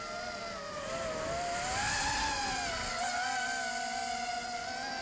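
Motors and propellers of a 250-size FPV racing quadcopter whining in flight, heard up close from the drone's own camera. The pitch rises and falls with the throttle, swelling louder about one and a half seconds in.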